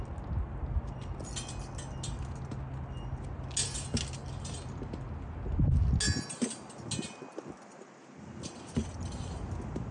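Steel rapier blades clinking against each other in about four short flurries of quick contacts, with a low thud about six seconds in.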